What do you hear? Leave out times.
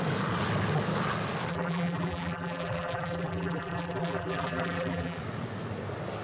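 Boeing 737-200's Pratt & Whitney JT8D turbofan engines on the takeoff roll, loud.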